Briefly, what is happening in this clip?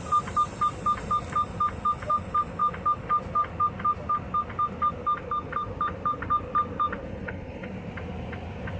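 Diesel truck engine idling with a steady ticking.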